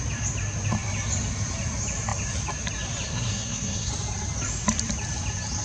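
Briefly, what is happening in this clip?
Forest ambience: a steady high insect drone.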